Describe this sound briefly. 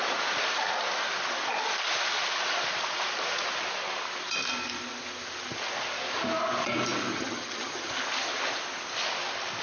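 Water splashing and sloshing as a polar bear enters and swims in its pool.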